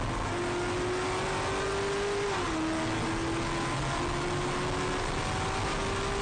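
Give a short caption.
Cadillac CTS-V race car's V8 engine heard from inside the cockpit at full throttle.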